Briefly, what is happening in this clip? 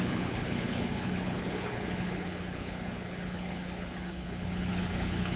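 Class 220 Voyager diesel-electric multiple unit pulling away, the steady drone of its underfloor diesel engines slowly fading as the train draws off.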